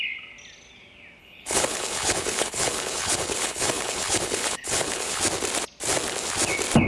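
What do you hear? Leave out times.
Small hand trowel knocking in quick runs of sharp taps and scraping across fine sand to smooth it, the scraping a long gritty rasp.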